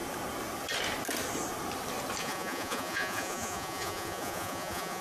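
A few small, sharp clicks of needle-nose pliers and plastic wire connectors being worked off a circuit board: two close together about a second in, another near three seconds, with fainter ticks between.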